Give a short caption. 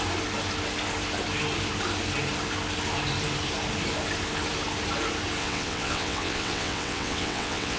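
Steady rush of aquarium water circulation, with a steady low hum beneath it.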